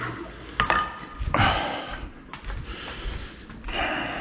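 A sharp kitchen clink with a short ringing tone about a second in, and two long breathy exhales, the sighs of a man tired out after hand-whisking mayonnaise.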